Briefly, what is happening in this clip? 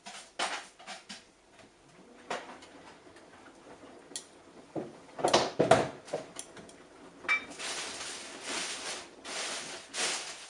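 Samsung Eco Bubble front-loading washing machine early in a cotton 90°C wash, its drum turning the load.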